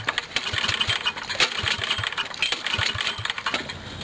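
Small single-cylinder engine being cranked over with its spark plug out and a compression gauge fitted, for a cold compression test: a rapid, uneven clatter of clicks and knocks that stops near the end. The gauge reads only about 30 psi, which the owner puts down to the compression release.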